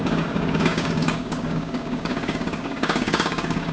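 Vibro Balance Blaze Fitness oscillating vibration plate running fast, its motor giving a steady hum with a rapid, even rattle. A few sharper knocks stand out, about a second in and again near three seconds.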